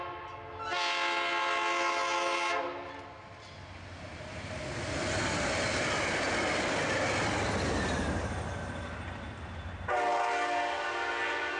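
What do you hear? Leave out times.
Locomotive's multi-chime air horn sounding a series of long and short blasts in the long, long, short, long pattern used at grade crossings, repeated.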